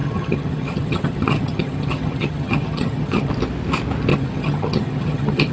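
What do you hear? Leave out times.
A person chewing a mouthful of kimbap: soft, irregular mouth clicks and small crunches, with the lips closed.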